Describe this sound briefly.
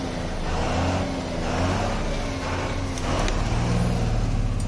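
Laden truck's diesel engine running under load on a rough dirt road, with frequent knocks and rattles from the truck jolting over the bumps.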